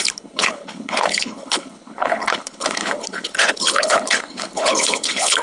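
Plastic toy dump trucks being handled in shallow water: a string of sharp plastic knocks and clacks as they are set down and bumped together, with splashes and drips of water.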